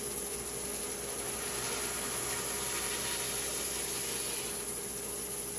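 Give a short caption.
A woodworking machine milling cherry wood runs steadily, a constant hum under an even noise that swells briefly a few times.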